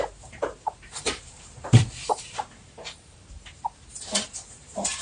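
Broody silkie hen sitting on her nest, giving short, soft clucks a few times a second. There is a single thump about one and a half seconds in.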